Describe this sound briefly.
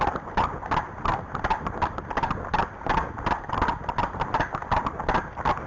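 Hooves of two horses, an Arabian and a Friesian, clip-clopping on a tarmac lane at a brisk pace.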